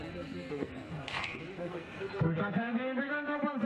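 Men's voices talking, with clearer, louder continuous speech from about halfway through.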